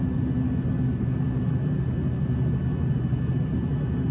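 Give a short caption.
Cabin noise inside an Embraer ERJ-145LR regional jet climbing after takeoff: the steady, loud drone of its rear-mounted Rolls-Royce AE 3007 turbofans mixed with the rush of airflow, with faint steady whining tones above.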